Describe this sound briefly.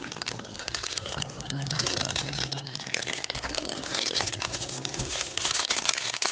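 Plastic bag crinkling and rustling as it is handled.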